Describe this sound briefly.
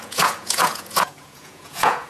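Chef's knife chopping pechay (bok choy) and celery on a plastic cutting board.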